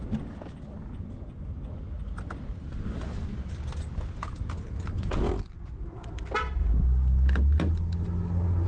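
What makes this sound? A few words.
car door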